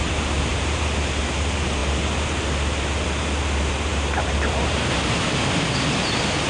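Steady outdoor woodland ambience: an even background hiss with a low steady hum, and a few faint high chirps around the middle.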